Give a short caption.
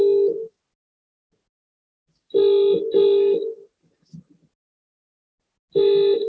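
Telephone ringing tone over the line while the call waits in a queue.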